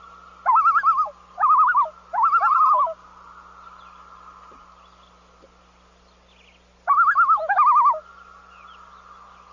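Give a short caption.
Common loons calling across water: two bouts of short, loud, quavering tremolo calls.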